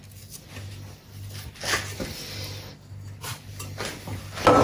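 Sticky bread dough being scraped out of a stainless steel pot into a loaf tin: soft, quiet scraping and slopping, then a loud knock near the end as the pot and scraper are knocked together.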